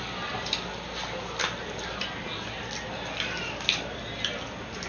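Mouth sounds of a person eating braised pork knuckle: chewing and smacking, heard as soft, irregular clicks about twice a second.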